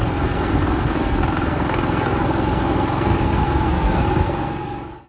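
Street traffic noise: vehicle engines running on a town road, a steady rumble with a held hum, cutting off suddenly near the end.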